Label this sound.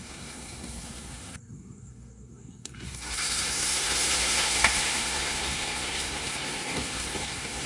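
deep frying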